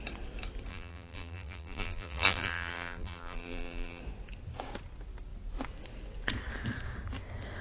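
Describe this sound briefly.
Close-miked fingers handling sauce-coated braised shrimp, with irregular small crackles and sticky clicks from the shells as they are lifted from the plate and turned over.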